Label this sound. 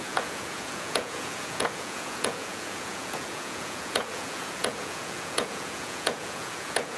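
wood striking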